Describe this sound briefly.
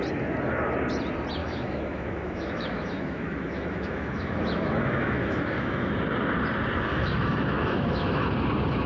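An airplane passing overhead.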